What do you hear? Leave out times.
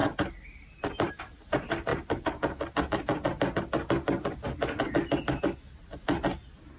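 Felting needle stabbing repeatedly through loose wool and a felt backing into a foam pad, fixing a wool petal in place.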